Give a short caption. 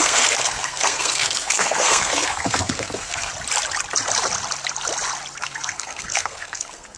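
Kayak being paddled.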